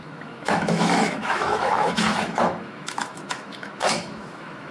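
Steel ladle stirring thick urad dal porridge in an aluminium pot, scraping along the pot with a few sharp knocks against its side; the stirring keeps the dal from forming lumps.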